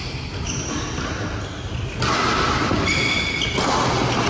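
Badminton rally on an indoor court: racket strikes on the shuttlecock with sneaker squeaks and footfalls, getting louder and busier about two seconds in.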